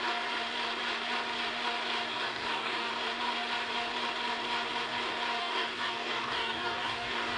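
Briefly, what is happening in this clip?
Personal bullet-style blender motor running at a steady high pitch, blending a thick mango-and-milk mix into a milkshake.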